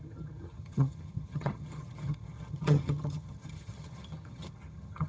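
Handling noise from working a turbo charge tube down between the frame brackets of a side-by-side: a few scattered light knocks and bumps, the loudest about three seconds in, over a low steady hum.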